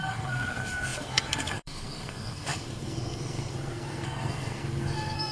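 Chickens in the background, with a rooster crowing and hens clucking, over a steady low hum.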